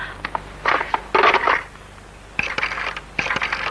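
A telephone handset being picked up and the phone dialled: a series of clicks and rattling bursts.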